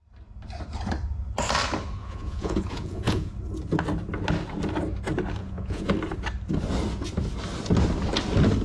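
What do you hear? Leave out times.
Knocks, bumps and thuds of a heavy Epoch 460 Ah 12-volt battery being stood on end, tilted and laid down on a plywood board, while the stuck cells are being worked out of the case.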